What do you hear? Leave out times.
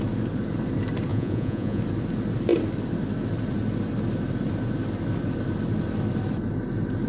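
Fish sauce and sugar mixture simmering steadily in a pan.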